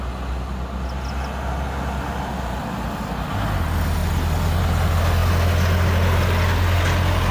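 Jet engines of a Boeing 787 Dreamliner rumbling as the airliner rolls out on the runway after landing, with a steady low hum under a wide roar. The sound grows louder about three and a half seconds in.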